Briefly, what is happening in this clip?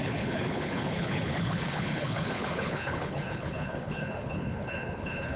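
Freight train boxcars rolling past.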